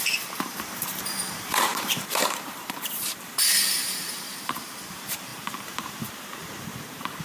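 Tennis balls struck by rackets and bouncing on a hard court, two sharp pops close together a little under two seconds in, then faint scattered taps of a ball bounced before a serve.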